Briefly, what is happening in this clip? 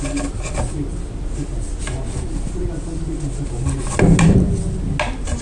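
Rubbing and scuffing on wood with scattered light clicks, as a cat shifts and paws at a string toy in a wooden cubby.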